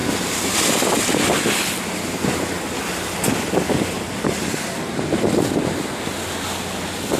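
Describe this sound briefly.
Wind buffeting the microphone on the open deck of a moving boat, in irregular gusts, over the rush of sea water along the hull.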